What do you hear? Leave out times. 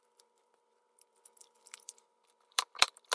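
Foil wrappers being peeled and crinkled off Schmincke Horadam watercolour full pans, in four bursts of crackling, with a few sharp clicks in the longest, middle burst.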